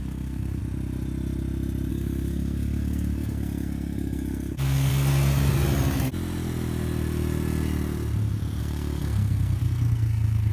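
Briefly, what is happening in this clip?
Small youth ATV engine running at low speed, a steady putter with the pitch rising now and then. The sound changes abruptly a few times where short clips are cut together.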